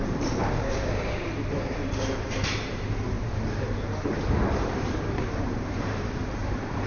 район Прокопьевский, Кемеровская область, Россия - Aeroport in Novokuznetsk
Announcement in aeroport in Novokuznetsk (Western Siberia)
Кемеровская область, Сибирский федеральный округ, Российская Федерация